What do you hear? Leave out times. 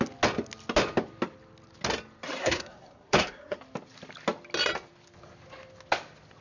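Cleaver chopping meat on a wooden chopping block: a run of sharp, irregularly spaced chops, about fifteen in all, sometimes two or three close together.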